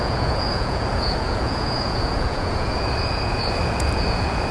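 Crickets trilling steadily over an even background hiss; a second, lower steady tone joins about three seconds in.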